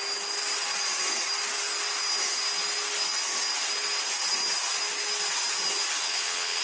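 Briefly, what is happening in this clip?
Handheld electric rotary brush machine running steadily with a constant motor whine, its spinning brush scrubbing fabric upholstery.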